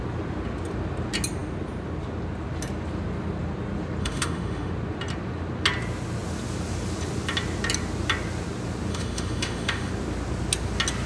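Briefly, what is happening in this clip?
Irregular metallic clicks and clinks of a wrench on the clutch-finger adjusting bolts and jam nuts of a John Deere 450B steering clutch pressure plate, over a steady low hum.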